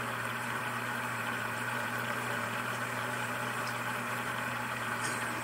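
Aquarium pump humming steadily with a low, even electrical drone.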